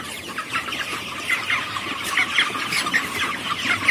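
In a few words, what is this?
chicken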